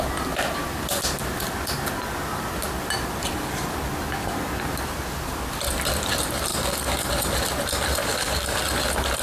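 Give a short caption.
Wire whisk beating mashed banana and yogurt in a glass mixing bowl.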